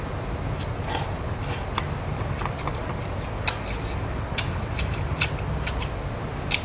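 A man chewing a mouthful of food close to the microphone: irregular wet mouth clicks and smacks, several a second, over a low steady rumble.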